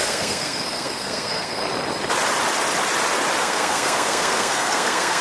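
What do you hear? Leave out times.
Aircraft engines running on an aircraft carrier's flight deck during launch operations.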